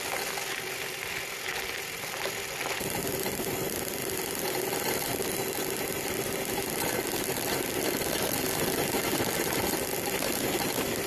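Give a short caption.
Bicycle rolling over rough, patched asphalt: steady tyre noise with a constant hum and frequent rattling clicks from the bike.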